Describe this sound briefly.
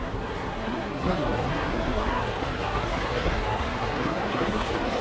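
Surf washing and splashing against the granite jetty rocks, with wind buffeting the microphone.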